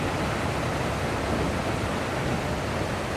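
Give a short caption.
Steady rushing noise of a vehicle driving on wet beach sand, picked up by a camera mounted on the outside of the vehicle.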